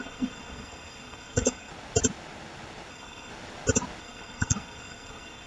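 Computer mouse clicking four times, each a quick press-and-release pair of clicks, over near silence.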